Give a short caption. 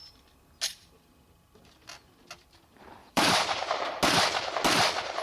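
Pistol shots fired at a practical-shooting stage.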